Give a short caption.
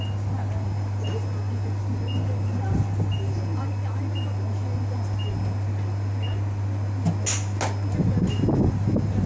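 Several sharp knocks of a metal baseball bat striking pitched balls, over a steady low hum.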